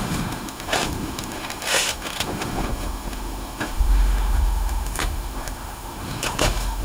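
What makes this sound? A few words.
card pack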